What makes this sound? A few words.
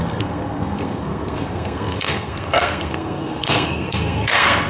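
adhesive tape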